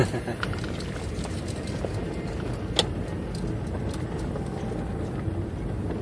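Car driving slowly on a gravel road, heard from inside the cabin: a steady low rumble of tyres and engine with scattered clicks from the gravel. There is a knock just after the start and a sharp tick about two and a half seconds in.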